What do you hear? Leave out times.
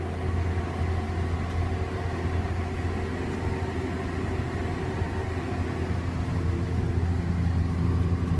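Agrifac Condor self-propelled crop sprayer running steadily in the field, heard from inside its cab: a constant low drone with a few steady higher tones over it.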